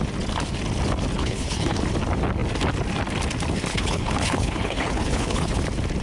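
Wind rushing over the microphone of a Cube Stereo 150 full-suspension mountain bike riding a forest trail, with a steady low rumble and frequent irregular knocks and rattles from the bike over the rough ground.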